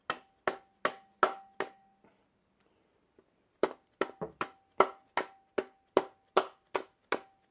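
Mallet blows driving a gear out of a cast Model T transmission drum, each strike followed by a short metallic ring. The blows come steadily at about two and a half a second, pause for a second and a half, start again, and end with one louder blow. The gear is stuck because its worn teeth have rolled over and grown bigger than the bushing.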